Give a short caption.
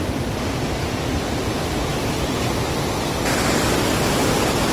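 Waterfall, water rushing and splashing as a steady, even hiss-like rush.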